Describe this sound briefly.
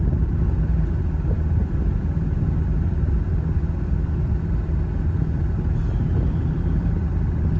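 Steady engine and road noise heard inside a moving vehicle's cabin at cruising speed: a low, even drone.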